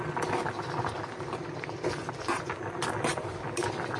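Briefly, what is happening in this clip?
Pasta water boiling in an aluminium pot, with a metal spoon stirring the macaroni and clinking against the pot many times.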